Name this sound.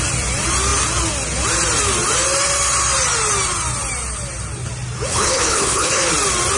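drill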